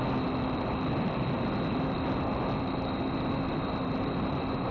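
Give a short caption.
Motor and propeller of a foam RC airplane running steadily under heavy wind rush, heard through the onboard camera's microphone.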